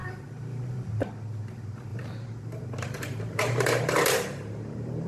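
Hard plastic toy pirate ship parts clicking and rattling as they are handled: one click about a second in, then a louder cluster of clacks around the middle, over a steady low hum.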